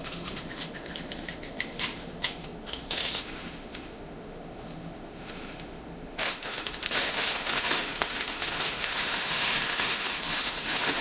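Crunching of a wavy potato chip being bitten and chewed: sharp crisp cracks in the first few seconds, then a louder, denser crackle from about six seconds in.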